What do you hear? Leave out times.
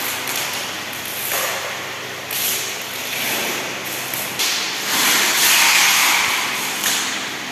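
Hall noise: repeated short hissing bursts.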